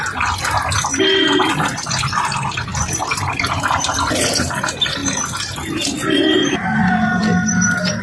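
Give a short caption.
Water poured over a stone idol, splashing and dripping onto its stone base, with the odd bird chirping.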